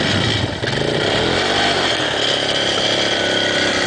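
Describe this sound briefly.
Suzuki quad's engine revving hard as its rear wheels spin in deep snow while it is pushed free.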